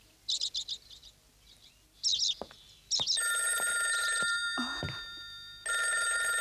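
A few short, high bird chirps, then an old telephone's bell ringing: one long ring from about three and a half seconds in, breaking off briefly and starting again near the end.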